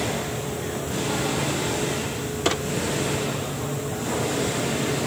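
A single sharp click of pliers working a fuel hose fitting, about two and a half seconds in, over a steady mechanical hum and hiss.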